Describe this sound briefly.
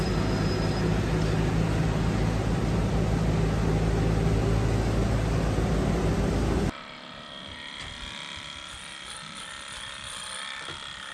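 Straw bale chopper-blower running with a steady, loud drone, several held tones over a dense rumble, as it shreds a bale and blows the chopped straw out of its spout.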